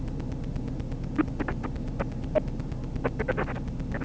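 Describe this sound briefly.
A steady low hum with scattered faint clicks and crackles.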